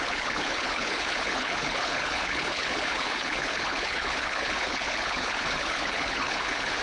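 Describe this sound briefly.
River water rushing steadily over low rock ledges and small cascades.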